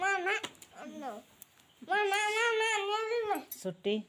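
A high-pitched, wavering vocal whine: a couple of short cries at the start, then one drawn-out cry about a second and a half long from about two seconds in.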